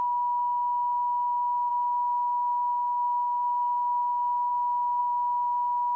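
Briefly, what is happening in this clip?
Steady 1 kHz line-up tone: the reference test tone laid down with colour bars at the head of a videotape. It is one unwavering pitch that switches on and off abruptly.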